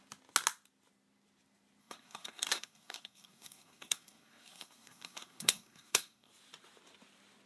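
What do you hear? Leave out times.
Scattered clicks and taps from hands handling a plastic DVD case and its clear disc trays, with a few sharper knocks.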